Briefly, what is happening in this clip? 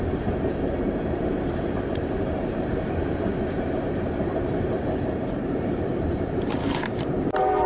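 Coal train cars rolling past with a steady rumble.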